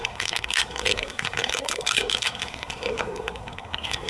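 A pigeon cooing in the trees, a run of short, soft, repeated notes, over scattered clicks and rustles with one sharper click about a second in.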